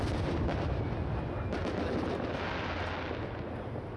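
Aerial firework shells bursting in the sky: a loud bang right at the start and another about one and a half seconds in, each trailing off slowly.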